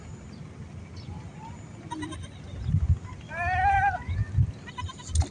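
A goat bleats once, a short wavering call about three and a half seconds in, over a few low thumps. Near the end, water splashes at the fishing line as a hooked fish thrashes at the surface.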